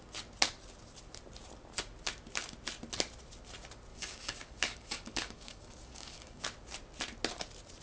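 A deck of tarot cards being shuffled by hand: soft, irregular clicks and slaps of cards sliding against one another, several a second.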